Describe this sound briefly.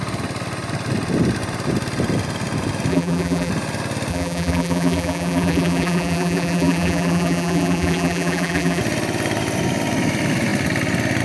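Two-wheel hand tractor's single-cylinder diesel engine running steadily under load as it drags a leveling board through a flooded rice paddy.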